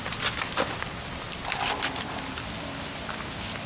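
Tree-tent straps being wrapped around a pine trunk: soft rustling of nylon webbing with a few short scratchy clicks against the bark. From about two and a half seconds in, a high, even trill runs in the background.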